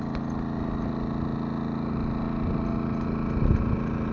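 An engine running steadily, a low hum of several held tones over a rough background noise.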